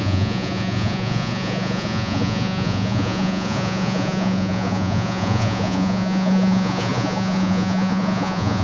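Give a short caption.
AL-KO Solo T 16 103.7 HD-V2 ride-on garden tractor running steadily with the mower deck engaged, its engine hum and spinning blades drawing sawdust off the lawn into the rear collection bag.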